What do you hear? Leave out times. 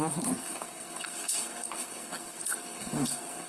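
A person chewing food with wet mouth clicks and lip smacks.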